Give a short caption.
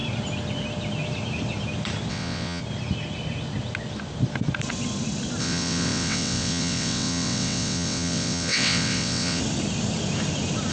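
Golf iron striking the ball.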